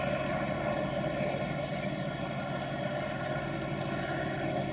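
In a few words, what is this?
cricket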